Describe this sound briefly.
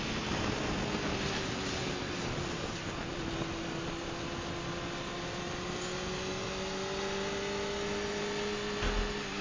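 Honda CBR600F4i's inline-four engine heard on board at part throttle, with wind rushing past.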